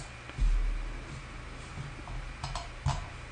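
A few faint computer mouse clicks: one at the start, then several close together in the last second and a half, with a soft low thump about half a second in.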